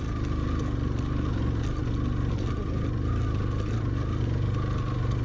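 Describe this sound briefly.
Motorcycle engine running steadily at low revs as the bike rolls slowly over a loose rocky dirt trail.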